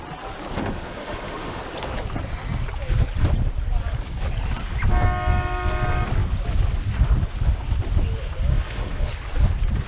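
Wind buffeting the microphone and water rushing along the hulls of an F18 racing catamaran under sail, growing a little louder over the first few seconds. About halfway through, a steady pitched tone sounds for just over a second.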